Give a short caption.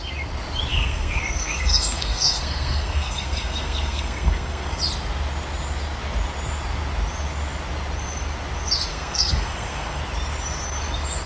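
Songbirds chirping in short high calls.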